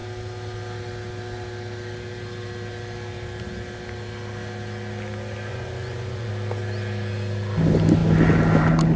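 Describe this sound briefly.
Electric outrunner motor and propeller of a radio-controlled scale Tiger Moth biplane droning steadily in flight.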